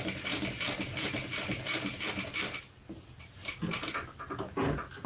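Sewing machine stitching a basting seam, a quick run of clicks for about three seconds. Near the end, a few scattered clicks and one sharp knock as the work is lifted out from under the presser foot.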